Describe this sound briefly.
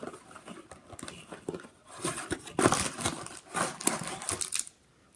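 Trading-card box being opened by hand.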